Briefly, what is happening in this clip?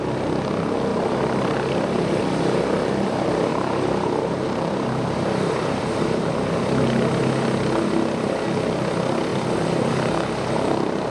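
Airbus H145 twin-turboshaft helicopter hovering low and setting down, its main rotor and Fenestron tail rotor running with a steady, continuous rotor beat and engine noise.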